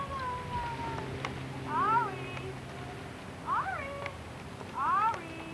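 A baby's high-pitched vocal squeals: one long falling whine, then three short rising-and-falling squeals about a second and a half apart.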